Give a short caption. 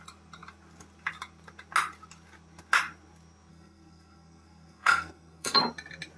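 Irregular clicks, clinks and knocks of hand tools and headlight parts being handled on a stone worktop, a few sharper knocks standing out.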